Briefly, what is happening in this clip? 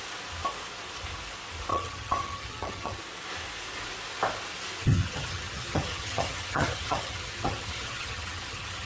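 Chopped mushrooms sizzling in an oiled frying pan with sauce, starting with a steady hiss just after they are tipped in. A wooden spoon knocks and scrapes against the pan as they are stirred.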